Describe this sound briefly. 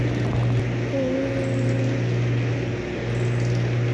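A steady low mechanical hum over a constant hiss.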